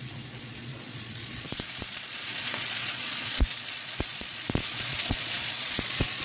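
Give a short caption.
Rava-coated sole fillets sizzling in hot oil as they are laid into the pan one after another.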